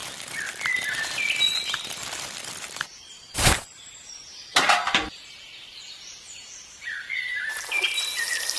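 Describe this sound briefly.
Birds chirping.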